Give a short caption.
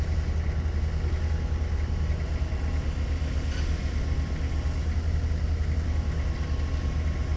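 Diesel engines running steadily as a low drone, with the Hitachi EX150LC excavator's engine and hydraulics working while it climbs onto a lowboy trailer. A few clanks from its steel tracks on the trailer.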